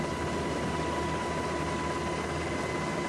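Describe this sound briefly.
Steady helicopter engine and rotor noise with a constant high whine, heard from aboard the aircraft.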